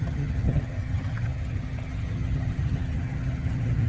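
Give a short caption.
An engine idling steadily.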